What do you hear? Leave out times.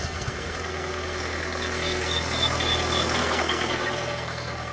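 Sound-design farm ambience: birds chirping over a steady low engine drone.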